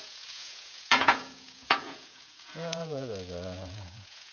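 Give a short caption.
Two metal spatulas clacking and scraping irregularly on the steel top of a Blackstone griddle as they toss and chop fried rice with red beans and sausage, which sizzles underneath.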